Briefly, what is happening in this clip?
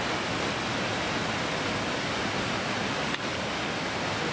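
Waterfall pouring into a rocky pool.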